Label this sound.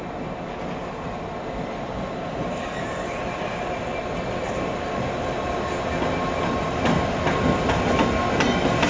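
diesel locomotive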